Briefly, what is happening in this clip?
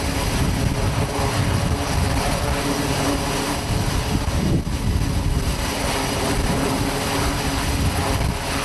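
Jet aircraft engines running on a carrier flight deck: a loud, steady rush with a steady hum and a faint high whine.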